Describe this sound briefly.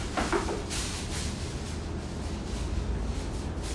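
Aluminium foil rustling and crinkling as it is pulled out, torn and pressed around a metal roasting pan.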